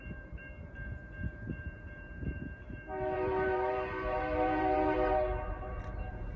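Diesel locomotive air horn sounding one long blast of about two and a half seconds, starting about halfway through. Underneath, a steady repeating ring, like a grade-crossing bell, runs throughout.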